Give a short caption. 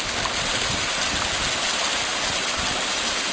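A mountain waterfall rushing steadily, with occasional low bumps.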